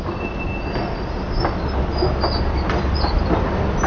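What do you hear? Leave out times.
Kelana Jaya line LRT train running through the station, growing steadily louder, with scattered clicks and a few brief high wheel squeals.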